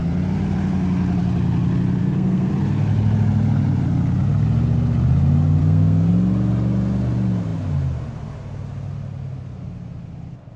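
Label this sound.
car engine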